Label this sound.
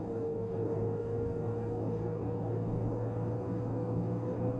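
car interior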